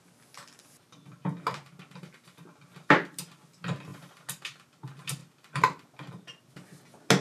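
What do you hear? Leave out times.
Irregular metal clinks and knocks as gears and small parts are handled inside the gearbox housing of an Ex-Cell-O 602 milling machine head during disassembly.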